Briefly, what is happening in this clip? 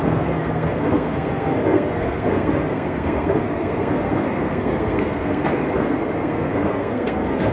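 Interior of an SNCF X73500 diesel railcar running along the line.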